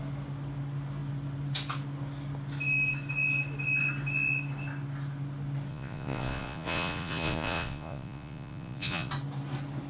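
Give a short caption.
Tram standing at a stop with its onboard equipment humming steadily.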